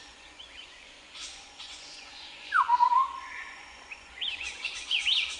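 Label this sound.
partridge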